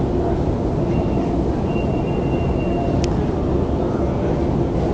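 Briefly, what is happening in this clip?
Steady mechanical hum and rumble of a long subway-station escalator running.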